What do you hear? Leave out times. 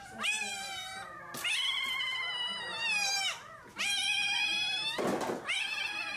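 Newborn Rottweiler puppy crying in a string of high-pitched, mewing squeals, one after another, each dropping in pitch, in distress while its tail is clamped and docked.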